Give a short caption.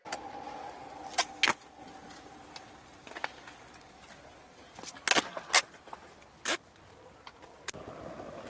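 Skateboard wheels rolling on smooth concrete, with several sharp clacks of the board popping and landing during tricks.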